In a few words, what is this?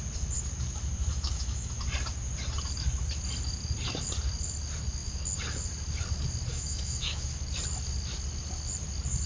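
insects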